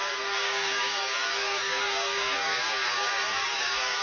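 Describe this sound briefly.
Small metal lathe running under power with its spindle turning.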